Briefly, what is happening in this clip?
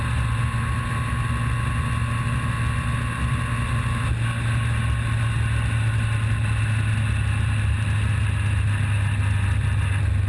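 A vehicle's engine running steadily while under way, with road noise. A higher whine over the low drone shifts pitch a couple of times.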